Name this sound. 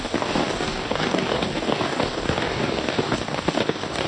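rain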